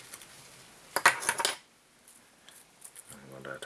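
A short metallic clatter of small hand tools being handled and set down on a fly-tying bench, about a second in, followed by a few faint clicks.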